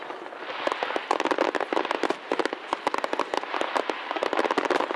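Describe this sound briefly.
Fireworks display: a dense, continuous barrage of bursting shells and crackle.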